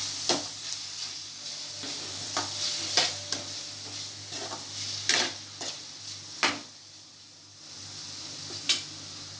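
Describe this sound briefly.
Chikkudukaya (flat beans) frying in oil in a pan, a steady sizzle, as a steel spatula stirs chili powder through them, scraping and knocking against the pan several times.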